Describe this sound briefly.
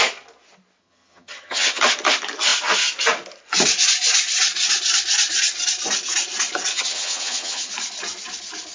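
Rust being rubbed off an old Soviet steel wrench by hand with an abrasive, in spells of rapid scraping strokes broken by short pauses.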